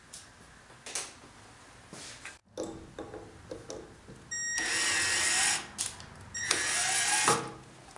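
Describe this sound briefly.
Cordless drill boring a centre hole through a thin plastic sheet.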